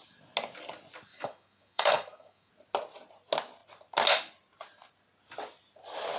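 Wooden toy train track pieces knocking and clacking against each other and the laminate floor as they are laid and fitted together: a string of separate knocks, the loudest about two and four seconds in. Near the end a scraping rustle starts.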